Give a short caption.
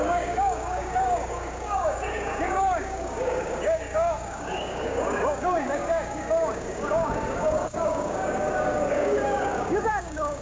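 Many voices shouting and yelling over one another in short, overlapping calls, the crowd at a full-contact karate bout.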